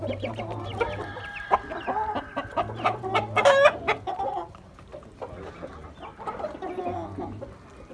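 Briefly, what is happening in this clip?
Aseel chickens clucking, with many sharp clicks and knocks among the calls.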